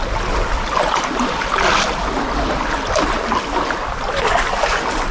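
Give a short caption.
Shallow creek water flowing steadily, with scattered small clicks and rustles as a magnet-fishing rope is hauled in through wet grass and leaves.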